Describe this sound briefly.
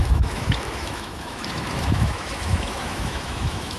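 Garden hose on a shower spray hissing steadily as the water splashes over a car's painted body panels and wet concrete. Occasional low thumps.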